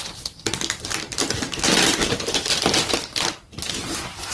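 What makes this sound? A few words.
packaging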